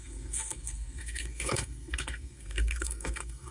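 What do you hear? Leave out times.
Close-up handling sounds of nail-art work.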